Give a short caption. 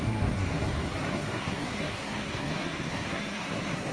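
Muddy floodwater rushing down a rocky gully, a steady rushing noise.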